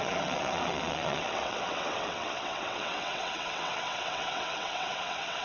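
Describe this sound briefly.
Handheld LPG torch hissing steadily while brazing copper U-bends on a window air conditioner's cooling coil to seal a refrigerant leak.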